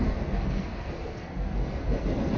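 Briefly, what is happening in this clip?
Kagoshima Line commuter train running on the rails, heard from inside the carriage: a steady, loud low rumble with a few short knocks from the wheels on the track.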